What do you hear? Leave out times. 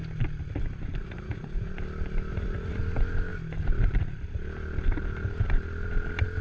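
Four-wheeler (ATV) engine being ridden along a bumpy dirt trail, its pitch rising and falling again and again as the throttle is worked, with short knocks and rattles from the bumps.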